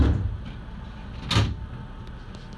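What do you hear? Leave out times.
Two short, sharp bursts of noise inside the cab of a Nankai electric train standing at a platform.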